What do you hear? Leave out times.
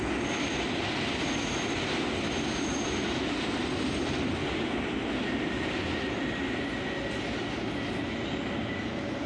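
R143 subway train running, heard from inside the car.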